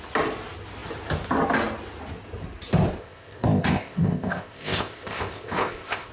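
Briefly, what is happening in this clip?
Kitchen knife chopping silverbeet (Swiss chard) stems and leaves on a plastic cutting board: irregular knocks of the blade on the board.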